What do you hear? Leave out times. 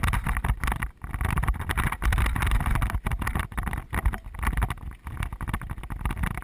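Wind buffeting the microphone of a mountain bike's action camera, mixed with tyres rolling over rocky dirt singletrack and the bike and mount rattling on the bumps, in constant uneven jolts.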